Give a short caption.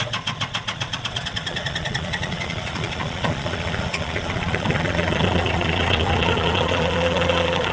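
Kubota L35 tractor-loader-backhoe's diesel engine starting in the freezing cold and running.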